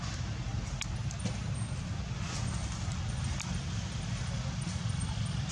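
Steady low outdoor rumble, with two sharp clicks: one about a second in and one a little past halfway.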